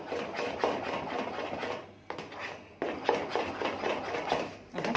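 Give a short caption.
A wet flour, salt and lemon-juice paste being stirred in a plastic bowl, worked smooth to break up lumps. It comes as a quick run of scraping, clicking strokes in several bursts with short pauses between them.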